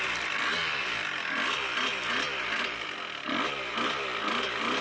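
Dirt bike engine running while being ridden, revving up and falling back again and again, with quick rises in pitch coming close together in the last couple of seconds.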